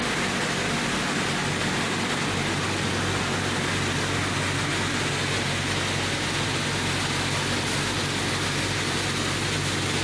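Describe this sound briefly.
Steady din of PCB recycling plant machinery running: a constant low hum under an even hiss, with no breaks.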